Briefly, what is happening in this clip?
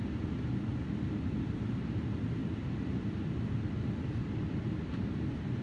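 Steady low rumble of a jet airliner in flight, engines and airflow heard from inside the passenger cabin.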